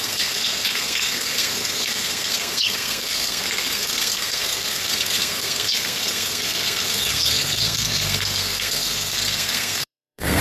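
Heavy rain pouring down, a steady hiss, with a few short bird chirps over it. The sound cuts off abruptly near the end.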